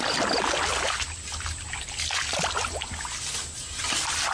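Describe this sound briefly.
Legs wading through shallow muddy water: irregular sloshing and splashing with each step, with grass brushing against the body.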